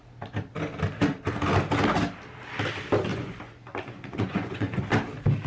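Scissors cutting the packing tape on a cardboard shipping box, then the cardboard flaps being pulled open and handled, with scraping, rustling and repeated knocks.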